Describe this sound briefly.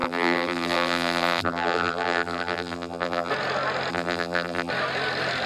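A voice over an engine running steadily, the sound changing abruptly several times.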